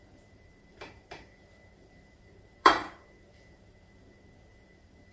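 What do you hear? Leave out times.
A kitchen utensil knocking and scraping against a stainless steel pot and a bowl as noodles and greens are lifted out, in scattered clinks grouped in twos and threes.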